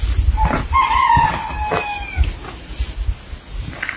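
A rooster crowing faintly, one call about a second and a half long that falls slightly in pitch, over a low rumble.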